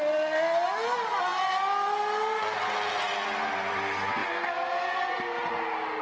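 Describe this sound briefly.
2013 Formula 1 cars' 2.4-litre V8 engines running at high revs, the pitch climbing through the gears and falling away as the cars brake and pass.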